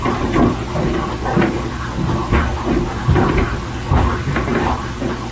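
A series of muffled thumps and knocks, irregularly spaced about once or twice a second, over a steady low hum.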